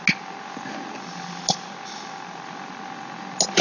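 Computer mouse clicking four times: single sharp clicks about a quarter-second in and near the middle, then a quick pair near the end.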